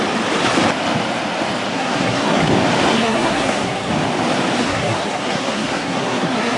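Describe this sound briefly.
Sea surf washing and breaking against the rock ledges at the foot of sea cliffs, swelling and easing in waves.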